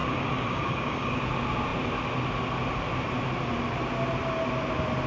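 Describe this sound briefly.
Taiwan Railways EMU800 electric multiple unit moving along the platform track: steady running rumble with the electric traction motors' whine slowly falling in pitch.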